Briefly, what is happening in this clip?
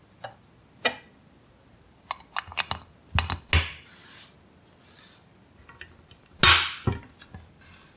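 Light clicks of parts being handled.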